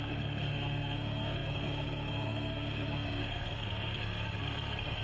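Small motorboat's engine running steadily at cruising speed, holding one even pitch, over a constant rush of wind and water.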